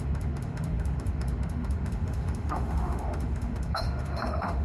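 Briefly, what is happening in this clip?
Steritest peristaltic pump running with a steady low hum and fast, even ticking.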